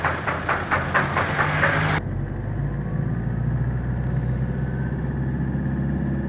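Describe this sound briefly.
Car engine running with road noise from inside a slowly moving car.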